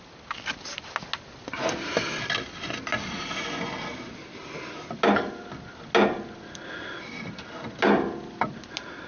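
Wooden boards being handled and shifted in a furnace cabinet: scraping about one and a half seconds in, then several sharp knocks, the loudest near the end.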